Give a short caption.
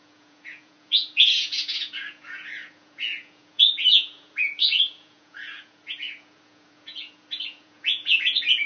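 Caged red-whiskered bulbul singing: short, bright warbled phrases of a few notes each, repeated again and again with brief pauses between them.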